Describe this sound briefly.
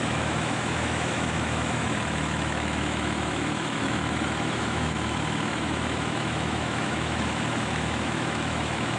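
Tractor-driven wheat thresher running steadily: a dense, unbroken machine noise with an even hum and a low rumble.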